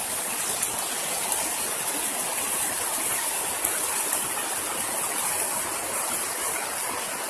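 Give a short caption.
Small rocky mountain stream running over stones and little cascades.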